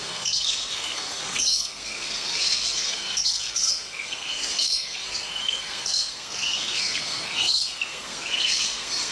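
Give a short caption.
Many birds chirping and calling.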